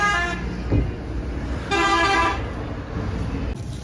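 Vehicle horns honking: a short honk at the start and a slightly longer one about two seconds in, each a steady, unwavering tone. A knock sounds about a second in, over a steady low rumble of traffic or idling engines.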